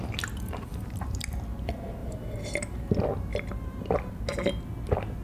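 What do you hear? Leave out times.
Close-miked chewing of tteokbokki rice cakes in sauce, with wet mouth clicks and smacks.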